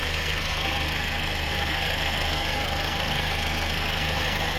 Sound effects > Other mechanisms, engines, machines
clip auto (15)
Toyota, Avensis, Auto